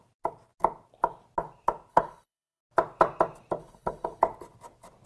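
Kitchen knife chopping an onion on a wooden cutting board: a run of sharp knocks, about two or three a second, with a short pause about halfway through.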